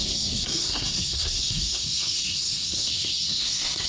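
Steady, high-pitched chorus of insects, with a few faint low knocks in the first couple of seconds.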